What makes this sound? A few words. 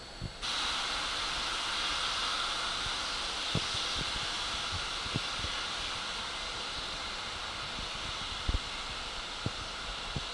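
steam locomotive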